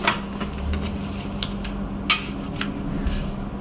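A few sharp clicks and knocks as the magnet is pushed away and taken off the back of a polycarbonate magnetic chocolate mold, the loudest a little past the middle.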